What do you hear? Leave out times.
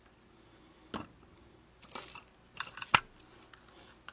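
Light clicks and scrapes of a small screwdriver and hand tool on the plastic housing of a Vivitar 2800 flash as a screw is worked out.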